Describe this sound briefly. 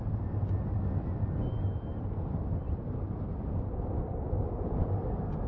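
Outdoor airport ambience: a steady rumble of distant jet aircraft with wind buffeting the microphone in uneven low gusts.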